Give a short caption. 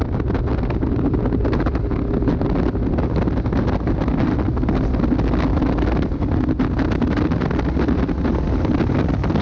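Caterham Super Seven engine running hard at speed on a track, mixed with heavy wind buffeting on the microphone in the open cockpit.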